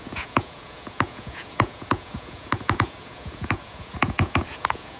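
About a dozen light, sharp taps at an irregular pace, some coming in quick pairs and threes: a stylus tip tapping on a tablet's glass screen.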